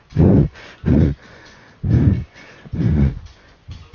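A man's forceful, breathy exhalations close on a headset microphone, four in all at about one a second, each pushed out in time with a fast sit-up repetition.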